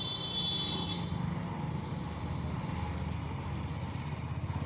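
Motor vehicle running along a road, heard from aboard it: a steady low engine rumble with road noise, and a thin high whine that fades out about a second in.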